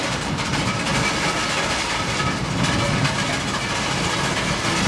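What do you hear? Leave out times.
A railroad ballast regulator, a track maintenance machine, running steadily as it creeps along the track, with its diesel engine working under a loud, even mechanical noise.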